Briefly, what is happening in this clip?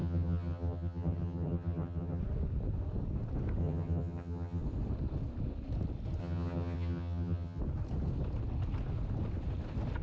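Wind rushing over the camera microphone on a mountain bike descending a dirt trail, a steady low rumble, with tyres rolling over dirt and many quick knocks and rattles of the bike over bumps.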